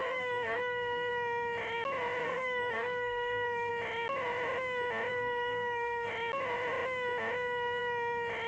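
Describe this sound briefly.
A man's voice holding a high, whining 'eeeeh' at one steady pitch, over and over in a loop with short breaks: the 'most annoying sound in the world'.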